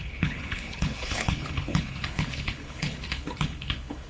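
A 58-shot consumer fireworks cake firing its shots one after another: a string of sharp launch pops, about two a second, thinning out near the end.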